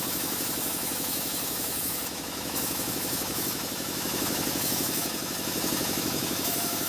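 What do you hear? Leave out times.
Sawmill band saw running steadily, its blade cutting through mahogany boards fed by hand.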